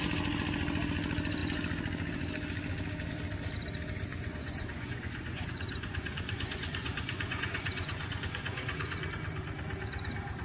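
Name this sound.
vehicle engine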